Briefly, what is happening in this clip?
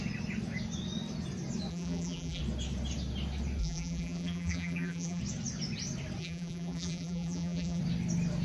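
Small birds chirping.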